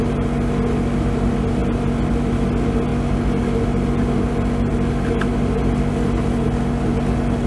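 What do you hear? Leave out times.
A steady machine hum with several constant tones runs throughout.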